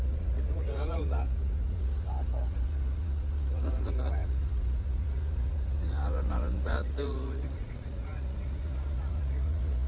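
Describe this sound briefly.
Microbus's Mitsubishi engine heard from inside the cab, a steady low drone as it drives through town.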